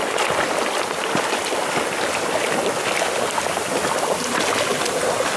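Hot spring water welling up from the bottom of a natural pool, a steady bubbling and fizzing dotted with small pops.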